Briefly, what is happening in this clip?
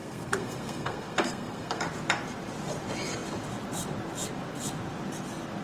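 Wooden pieces knocking and tapping on a wooden workbench top as they are handled.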